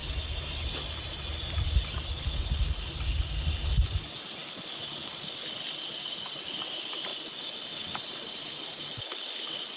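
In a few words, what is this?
water tap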